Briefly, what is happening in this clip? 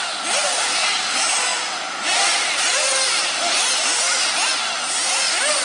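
Several 1/8-scale off-road nitro RC buggies racing at once: their small nitro engines give a high, buzzing whine, with many overlapping revs rising and falling as they accelerate and lift off.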